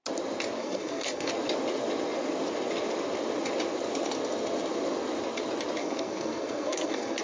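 A steady mechanical hum, with a few light metallic clicks and taps as a wrench and fittings are handled at a gas water heater's control valve and thermocouple tubing.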